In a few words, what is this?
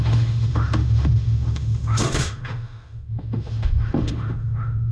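nail gun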